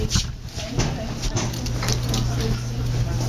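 Elevator car riding with a steady low hum, with knocks and rustling from the camera being handled and brief faint voices.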